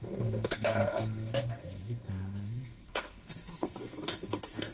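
Sharp clicks, knocks and scraping of metal and plastic parts as hands work at the emptied battery tray in a car's engine bay. A low hum runs under it for about the first three seconds.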